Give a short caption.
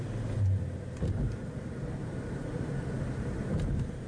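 Steady low rumble of a car's engine and tyres heard from inside the moving car.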